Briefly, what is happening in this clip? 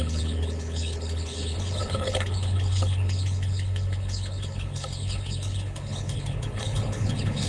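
Grey squirrel feeding on seed on a wooden bird table close to the microphone, with small irregular crunching and scrabbling clicks and some bird chirps, over a steady low hum.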